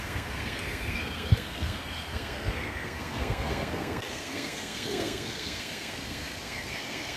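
Small birds chirping faintly over a low rumble, with a single sharp knock a little over a second in.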